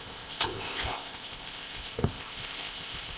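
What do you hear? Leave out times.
Boneless chicken breasts sizzling on a hot grill, a steady hiss.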